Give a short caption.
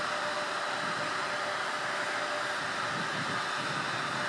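Steady fan-like hiss and hum from a standing electric passenger train, with a faint steady tone under it.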